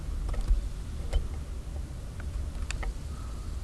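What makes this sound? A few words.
room noise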